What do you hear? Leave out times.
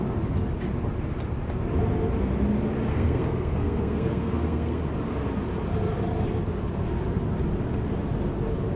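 Cabin sound of a 2011 NABI 416.15 transit bus under way: the Cummins ISL9 inline-six diesel running with its radiator fan on, with the HVAC off and the ZF Ecolife automatic transmission nearly silent. The engine note rises and falls several times with short body rattles mixed in.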